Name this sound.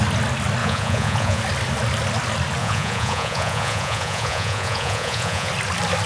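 stream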